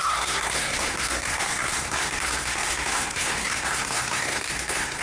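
Crowd applauding with dense, steady clapping, as cheers die away in the first half-second.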